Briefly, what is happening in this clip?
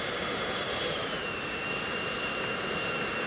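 90mm electric ducted fan of a Freewing Yak-130 RC model jet whining steadily at low power as it taxis, growing gradually louder.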